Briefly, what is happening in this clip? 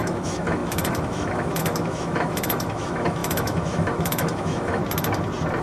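Sheldon metal shaper making a finishing cut with a round-nosed tool: the machine runs steadily, with a sharp mechanical click repeating at each stroke of the ram.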